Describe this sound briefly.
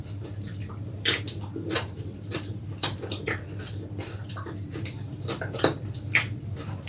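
People eating by hand: scattered chewing and mouth clicks, with roti being torn and light touches on the plates, over a faint steady low hum.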